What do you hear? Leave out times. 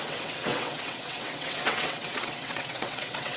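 Chicken wings deep-frying in hot oil.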